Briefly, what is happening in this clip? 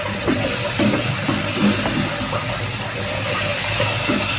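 Broccoli, potato and tomato curry sizzling steadily in a frying pan, with a few light knocks of the stirring spoon against the pan.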